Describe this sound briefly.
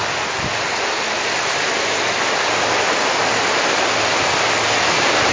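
Steady wash of small waves on the shore, an even hiss without breaks.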